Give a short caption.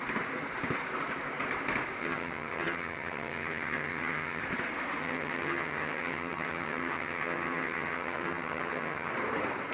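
Miniature ride-on railway train running along its track: a steady rattling run of the wheels on the rails, with irregular sharp clicks and knocks from the wheels and couplings.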